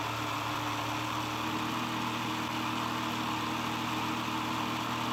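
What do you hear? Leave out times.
Motorized LEGO model of a Toyota 4A-GE engine running steadily: its electric motor whirs while the plastic pistons, crank and belt pulleys clatter.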